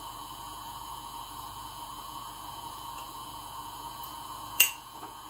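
A sharp click about four and a half seconds in as a spoon knocks against a clay salt pot, then a short, louder clatter of the pot's ceramic lid being set back on. A steady faint hum runs underneath.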